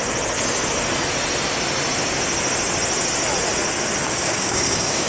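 A steady chorus of insects: a high buzz that pulses evenly throughout, over an even background hiss.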